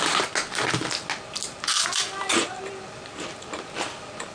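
Herr's Honey Cheese Flavored Curls being bitten and chewed: a run of short crunches and crackles that thins out and gets fainter after about two seconds.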